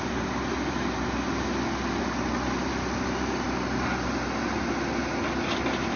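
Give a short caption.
JCB backhoe loader's diesel engine running steadily while the backhoe loads a tipper truck, a constant drone with a hum that comes and goes. A few short sharp knocks stand out.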